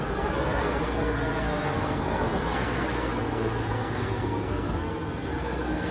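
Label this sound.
race car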